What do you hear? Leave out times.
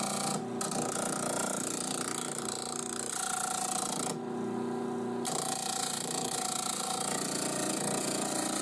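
Disc sander running with a steady motor hum while the edge of a pine board is pressed against the spinning abrasive disc, giving a rough sanding noise in three passes.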